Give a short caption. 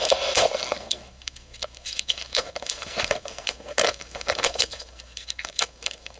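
Light radio static with crackle from a vintage cassette-recorder FM/AM radio.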